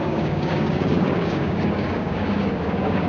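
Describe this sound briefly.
Grumman F7F Tigercat's twin Pratt & Whitney R-2800 radial engines running steadily in a flypast overhead.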